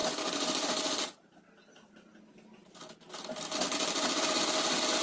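Sewing machine stitching through cotton fabric in two runs: a short run of just over a second, a pause, then a longer run of nearly three seconds that builds up to speed.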